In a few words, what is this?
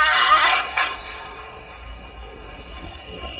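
train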